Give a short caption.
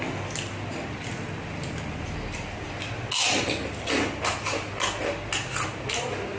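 A person chewing crunchy puffed tube snacks close to the microphone: a run of soft, irregular crunches, with four louder bites spread through.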